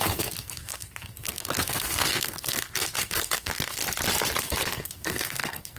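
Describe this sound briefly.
Clear plastic shrink wrap crinkling as the wooden toy train sealed inside it is squeezed and handled, in a run of quick, irregular crackles with a couple of short pauses.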